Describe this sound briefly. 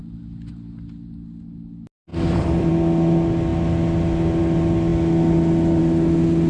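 Boat motor running steadily with a few light clicks.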